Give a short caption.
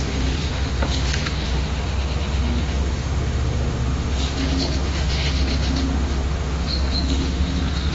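Small songbirds chirping faintly here and there.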